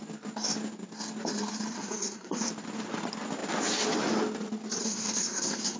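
Marker pen writing on a whiteboard: short scratchy strokes with a longer one about three and a half seconds in and a few sharp taps of the tip against the board.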